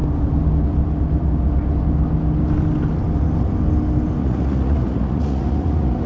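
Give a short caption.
Orion VII NG hybrid bus, a Cummins ISB diesel with BAE Systems HybriDrive, running on its route: a steady low drone with faint humming tones that shift up and down in pitch now and then.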